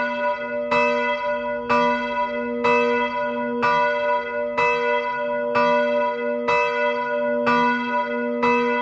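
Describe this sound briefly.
Single swinging bronze church bell, cast in 1947 by Jacobus van Bergen of Midwolda with the note b1, being rung close up in its belfry.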